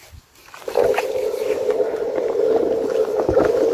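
A Onewheel's electric hub motor starting about a second in and then running with a steady whine as the board rides over a dirt trail, with small clicks and knocks from the tyre and board.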